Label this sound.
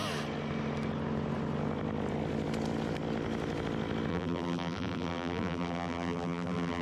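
chainsaw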